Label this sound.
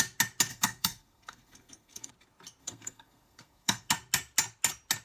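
hammer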